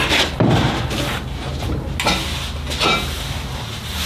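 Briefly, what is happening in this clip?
Steel plate and angle being handled and clamped on a steel welding table: irregular clanks and clinks of metal on metal, with locking C-clamps snapping on.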